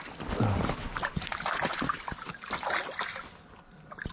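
Water splashing and sloshing as a hooked trout is played at the surface, in quick irregular splashes that die down near the end.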